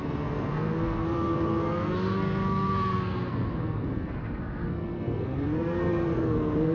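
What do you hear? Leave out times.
Ski-Doo Summit XP snowmobile's two-stroke engine running under throttle, its pitch rising and falling repeatedly with the throttle.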